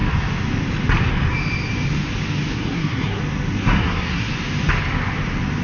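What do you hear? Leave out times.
Forging hammer striking red-hot steel.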